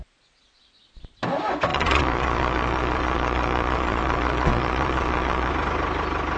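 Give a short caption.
A few small clicks.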